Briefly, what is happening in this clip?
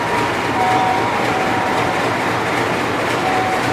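GE U18C (CC 201) diesel-electric locomotive idling at a standstill, its V8 diesel engine running with a steady low drone.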